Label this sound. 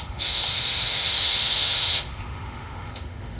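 power drill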